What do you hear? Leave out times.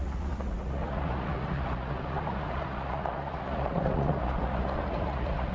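Truck engine running at low speed on a gravel road, with tyre noise.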